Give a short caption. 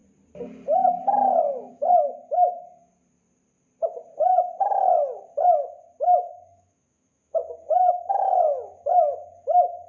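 Spotted dove cooing.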